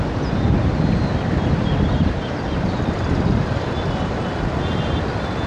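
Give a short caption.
Outdoor noise of road traffic and voices over a steady rush of water.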